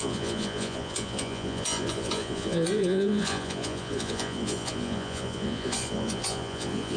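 Metal tuning pegs on a wire soap cutter being turned to tighten the cutting wires: a run of sharp, irregular clicks and ticks of metal on metal.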